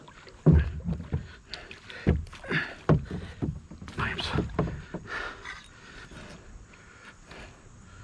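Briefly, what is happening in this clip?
Irregular knocks and thumps on a plastic fishing kayak and water splashing beside it as a large chain pickerel is played on a rod and reel.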